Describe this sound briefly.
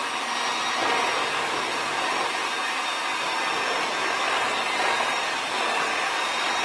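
Electric hand mixer running steadily, its beaters working flour into a batter of beaten eggs and sugar in a plastic bowl.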